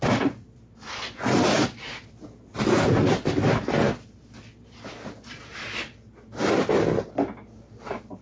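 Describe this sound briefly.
Old burlap covering and cotton stuffing being pulled and torn off a bench seat's spring frame: irregular rasping rips and rustles, in several bursts.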